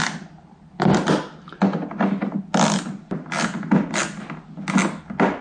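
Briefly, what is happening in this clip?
A hand ratchet clicking in irregular runs of quick strokes, with light knocks, as the screws holding the front splitter's fender piece are snugged up.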